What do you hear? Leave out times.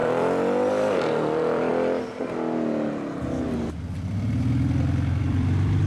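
Mercedes-AMG V8 cars, a CL63 coupé and an ML63 SUV among them, accelerating hard away one after another. Each engine note climbs and drops again and again as the cars rev up and change gear.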